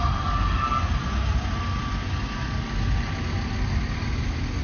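Hino 500 diesel rescue truck and ambulance vans driving slowly past, a steady low engine and road rumble.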